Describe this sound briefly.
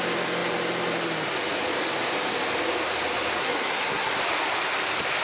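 Ski boat's engine running steadily under way while towing a water skier, with wind and rushing water from the wake.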